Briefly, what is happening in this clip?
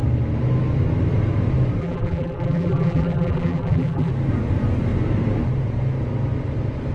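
Mercedes-Benz O405GN² articulated bus's engine running as the bus drives.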